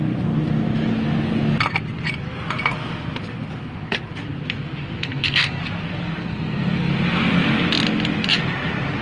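Sharp metal clinks and light scrapes as a starter motor is reassembled, its end cover fitted onto the housing and its long bolts set in. The clinks come singly and in pairs from about two seconds in, over a steady low engine-like hum.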